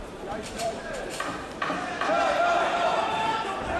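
Gloved punches landing in a kickboxing exchange: several sharp smacks in the first two seconds, then raised voices shouting over the arena noise from a little past the middle.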